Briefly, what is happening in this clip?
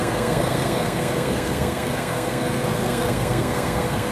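Rescue helicopter's turbine and rotor running loudly on the ground.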